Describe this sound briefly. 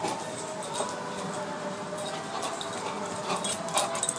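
A Staffordshire bull terrier whining in a thin, drawn-out way while playing with a toy, with several short clicks scattered through it.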